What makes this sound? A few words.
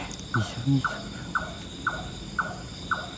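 animal call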